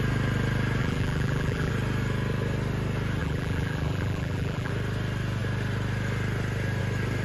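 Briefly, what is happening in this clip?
Agria single-axle walking tractor's engine running steadily while its rotary tiller works the soil.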